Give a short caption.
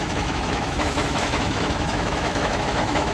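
Diesel engine of a Shakti-15 pick-and-carry mobile crane running steadily, with a hum that changes pitch at times as the crane is worked.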